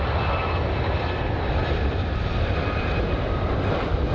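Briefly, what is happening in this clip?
Boeing 757-200 airliner on final approach, gear down, its twin turbofan engines running with a steady high whine over a low rumble.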